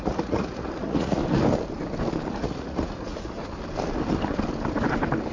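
Mountain bike rolling fast downhill over a rough, stony dirt trail: a continuous rumble of tyres on rock and dirt with many small rattles and knocks from the bike, and wind buffeting the microphone.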